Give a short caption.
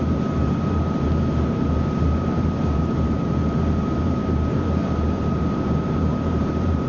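A boat's engine running steadily underway: a low, rapid throb with a steady high whine over it, under the hiss of water rushing past the hull.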